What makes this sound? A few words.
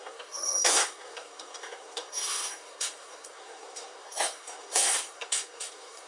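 cordless drill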